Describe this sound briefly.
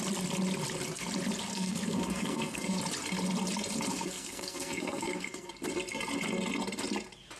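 Kitchen tap running into a stainless steel sink while a soapy dishcloth is rinsed under the stream.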